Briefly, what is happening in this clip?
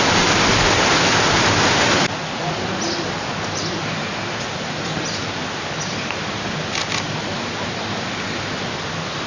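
Outdoor ambience: a steady rushing noise bed.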